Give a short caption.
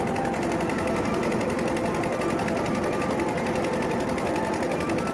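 Tasha drums played in a fast, unbroken roll, loud over the noise of a large crowd.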